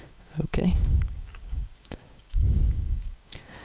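A few faint, sharp clicks, with a short low rumble about two and a half seconds in.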